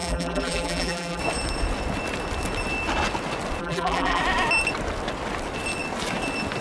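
A flock of sheep and goats moving over a stony trail: a steady shuffle of many hooves on rock and gravel. One wavering bleat comes from the flock about halfway through, ending in a sharp clack.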